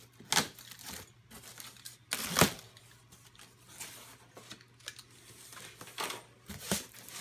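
Cardboard shipping box being opened by hand: scattered sharp knocks and scrapes of the cardboard flaps and packing tape, the loudest about two seconds in.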